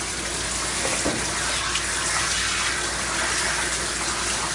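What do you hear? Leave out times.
Pistol-grip spray nozzle on a hose spraying water over a dog's wet coat in a bathing tub, rinsing it.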